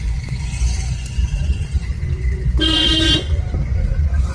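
Low, steady rumble of a car driving slowly, heard from inside the cabin, with one short vehicle-horn blast of about half a second midway through.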